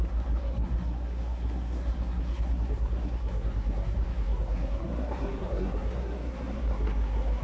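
Steady low rumble with a quick flutter, the handling and walking noise of a handheld camera's microphone being carried from room to room, with a few faint clicks.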